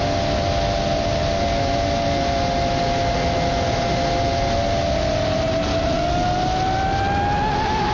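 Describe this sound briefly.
Motors and propellers of a Roma F4 LR FPV quadcopter whining at a steady cruise, with wind rushing past the onboard camera.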